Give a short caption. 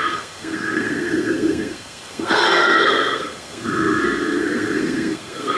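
A woman's faint, regular breathing during a held abdominal yoga posture.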